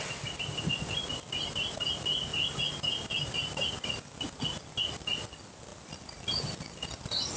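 Small birds chirping: a rapid run of chirps on one pitch for about five seconds, then scattered higher chirps toward the end, over a faint steady hiss.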